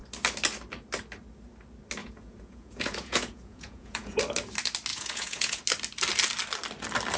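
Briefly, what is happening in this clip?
Small plastic parts clicking and a plastic parts bag crinkling as they are handled.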